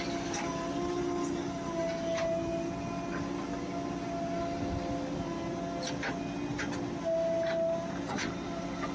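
JCB 3DX backhoe loader's diesel engine running steadily under load, with a steady hydraulic whine as the backhoe bucket digs into dry soil. Several sharp clanks and knocks come through at irregular moments.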